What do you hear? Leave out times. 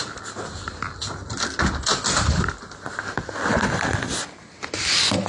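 Handling noise of a phone being moved and set down: scattered clicks, knocks and rustling.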